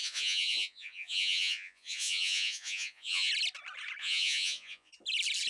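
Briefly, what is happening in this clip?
Young budgerigar (parakeet) chirping and chattering.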